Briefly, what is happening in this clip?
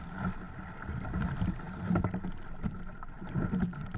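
Ocean surf breaking and water sloshing and splashing against a kayak and the camera as it is pushed and paddled out through the waves.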